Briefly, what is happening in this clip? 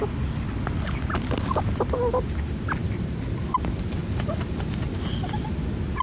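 Young chickens dust bathing: a few bursts of rustling and scratching in dry dirt and feathers.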